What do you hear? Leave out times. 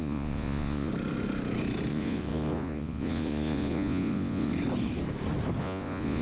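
Honda CRF four-stroke motocross bike ridden hard, its engine climbing in pitch through each gear and dropping back at every shift, again and again, with wind rushing over the microphone.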